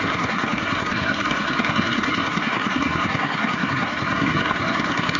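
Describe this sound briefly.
Single-cylinder diesel engine of a two-wheel walking tractor running steadily, its rapid firing beats even throughout.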